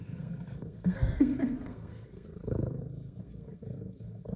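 F2 Savannah cat purring steadily while being petted, with a short call and a low bump of handling noise about a second in.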